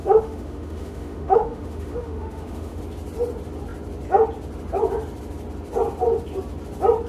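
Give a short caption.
A dog giving about a dozen short, pitched yips at uneven intervals, over a steady low hum.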